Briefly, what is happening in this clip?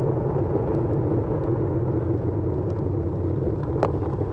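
Steady wind and road noise of a bicycle being ridden along a road, with car traffic passing.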